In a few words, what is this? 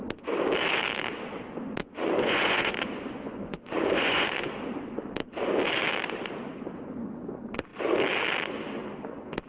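firework cake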